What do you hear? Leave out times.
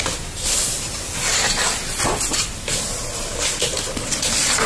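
Pages of a large hardcover comic-book album being turned one after another: faint paper swishes and rustles at irregular intervals.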